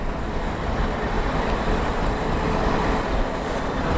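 Steady wind and road rush on a moving motorcycle rider's microphone in the rain, with a low rumble underneath and no distinct engine note.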